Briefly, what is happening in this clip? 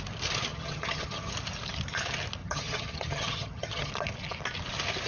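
Small crabs clicking and scraping against a stainless steel bowl and each other as they are handled and turned over by hand, an irregular run of sharp clicks and rattles.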